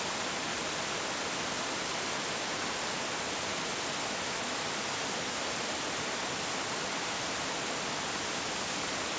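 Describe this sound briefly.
Barron Falls in full flood: a torrent of floodwater pouring over the rocky falls, heard as a loud, steady, hissing rush.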